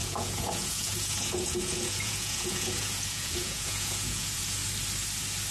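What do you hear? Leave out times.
Sliced pointed gourd being tipped into a hot pan of oil and onion-spice masala, sizzling steadily at low heat.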